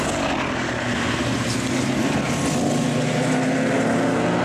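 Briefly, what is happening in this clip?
Race car engines running, a loud steady drone with a low hum and higher tones that drift only slightly in pitch.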